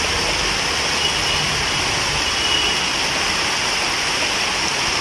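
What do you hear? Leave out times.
Steady rain falling on leaves, an even dense hiss.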